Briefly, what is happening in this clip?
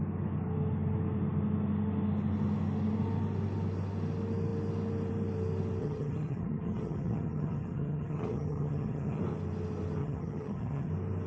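Hitachi hydraulic excavator's diesel engine running steadily, with a steady whine over its hum.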